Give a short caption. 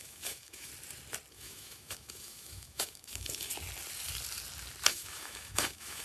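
Slime full of foam beads being mixed and squeezed by hand, giving a run of sharp clicks and crackles from the beads and sticky slime.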